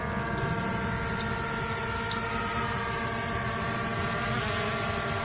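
Steady high whine of a small remote-controlled craft's electric motors, dipping briefly in pitch a little over four seconds in.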